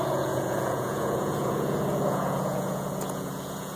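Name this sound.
airplane engine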